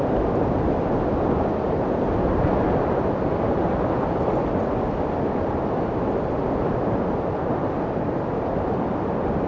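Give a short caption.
Steady rushing cabin noise of a light aircraft in cruise flight: engine and airflow blended into an even hiss with only slight slow swells.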